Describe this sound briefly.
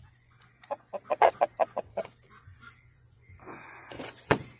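Chickens clucking.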